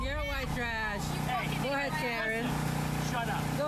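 People arguing in raised voices, a woman's voice and a man's, over a steady low hum.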